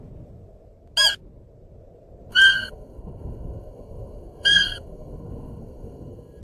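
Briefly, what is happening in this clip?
Siberian musk deer calling.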